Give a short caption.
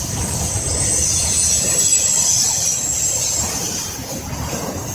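Intermodal freight train's trailer-loaded flatcars rolling past, a steady low rumble of wheels on rail with a high, thin wheel squeal held over it.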